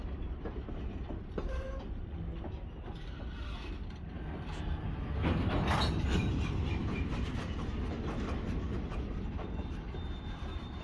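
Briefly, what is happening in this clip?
Freight train of high-sided open-top cars rolling past close by.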